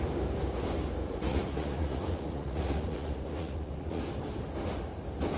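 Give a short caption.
Running noise inside a Hankyu 7000-series electric train car.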